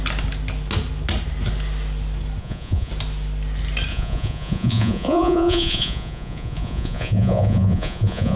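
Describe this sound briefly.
Loose plastic LEGO bricks clicking and clattering as hands rummage through a pile of pieces and press bricks onto a build, with scattered sharp clicks throughout.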